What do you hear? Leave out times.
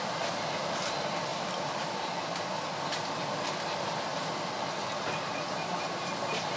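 Hot sugar-glazed bacon sizzling steadily on a foil-lined baking tray.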